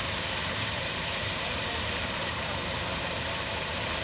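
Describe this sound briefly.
Modified pulling tractor's engine running hard under load as it pulls the weight sled down the track, a loud steady roar with a high whine slowly rising in pitch.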